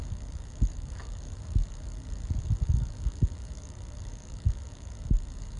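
Soft low thumps, about half a dozen at irregular intervals over a low rumble, the sharpest near the end.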